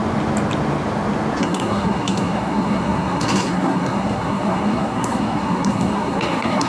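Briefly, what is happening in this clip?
Metal spoon clinking against a bowl while scooping curry and rice.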